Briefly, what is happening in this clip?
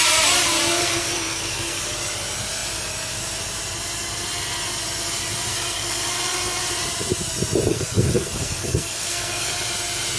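Walkera Runner 250 racing quadcopter's four brushless motors and propellers whining in flight.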